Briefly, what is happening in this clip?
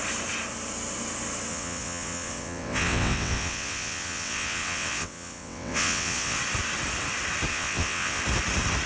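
Plasma cutter cutting steel plate: a loud, steady hiss of the arc and air jet that stops and restarts several times.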